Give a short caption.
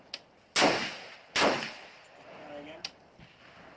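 Five shots from an AR-15 rifle fired at an uneven pace, each a sharp report with a short echo, with the rifle running its standard mil-spec buffer spring. Fainter shots from other shooters on the range fall in between.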